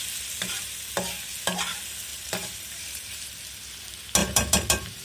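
Metal spatula scraping and pushing stir-fried vegetables and chicken to one side of a steel pot, over oil sizzling steadily. A few seconds in come four quick metallic clanks, the loudest sound, as the spatula knocks against the pot.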